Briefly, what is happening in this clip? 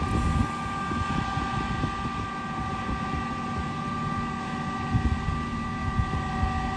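Concrete mixer truck running during a pour.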